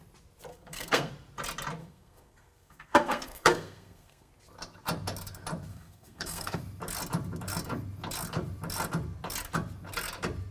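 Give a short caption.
Hand ratchet clicking in runs of quick strokes while drawing in the gooseneck hitch bracket's steel side bolts, with short pauses between runs and a few louder knocks.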